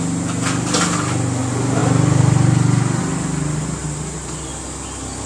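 A low engine hum swells to its loudest about two and a half seconds in and fades away, like a vehicle passing by, after a few sharp clicks near the start.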